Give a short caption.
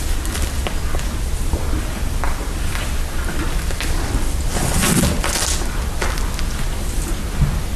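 A young Dexter calf shifting its hooves on a straw- and gravel-strewn barn floor and nosing at a leather work glove: scattered soft rustles and clicks.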